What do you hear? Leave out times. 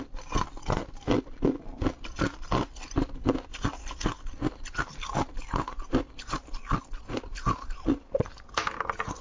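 Ice cubes being bitten and chewed, a dense, continuous run of sharp crunches and cracks.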